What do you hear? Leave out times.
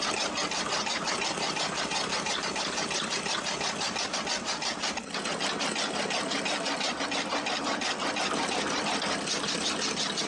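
Small DC motor on a homemade model tractor running and driving a miniature chaff cutter through a rubber-band belt, with a rapid, even mechanical clatter.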